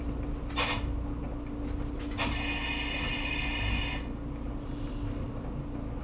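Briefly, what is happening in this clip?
Diesel railcar standing at a station with its engine idling in a steady hum.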